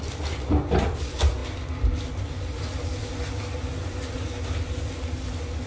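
Handling noise from the camera being moved: a few short knocks and bumps in the first two seconds, then a steady low hum.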